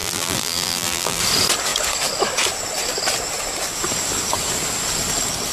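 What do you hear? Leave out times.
Insects calling in the forest: a steady high-pitched drone.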